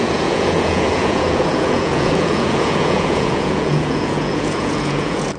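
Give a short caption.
Street traffic.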